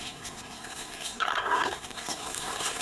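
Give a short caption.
A closed container of salad dressing (water, oil, vinegar, salt and pepper) being handled and shaken. A few separate clicks and knocks come first.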